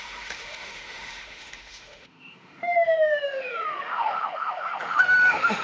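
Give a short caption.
A siren wails with a fast, even warble.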